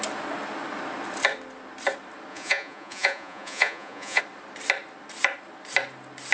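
Kitchen knife slicing an onion on a cutting board: a run of about eleven even knife strokes, a little under two a second, each a crisp knock of the blade against the board, starting about one and a half seconds in.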